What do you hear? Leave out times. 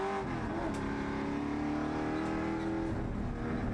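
Race car engine heard from inside the cockpit during a race lap, its pitch climbing under acceleration and dropping again, over and over, as the car speeds up and slows for corners.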